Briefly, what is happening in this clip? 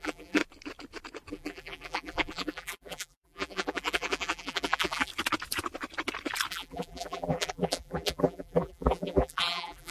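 Close-miked biting and chewing of crispy fried chicken: a dense, continuous run of crunches.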